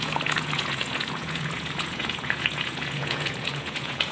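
Koi fish curry in a thin mustard-and-tomato gravy simmering in a small pan over low heat, bubbling and crackling steadily with many small irregular pops. A faint low hum runs underneath.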